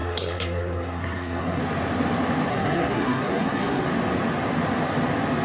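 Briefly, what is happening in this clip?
Pumpkin-flower koftas in gram-flour batter deep-frying in hot oil in a steel kadai: a steady sizzle and bubbling.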